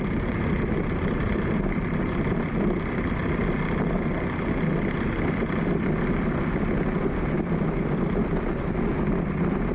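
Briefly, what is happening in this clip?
Steady traffic and engine noise heard while riding along a busy multi-lane road, with vehicles passing close by.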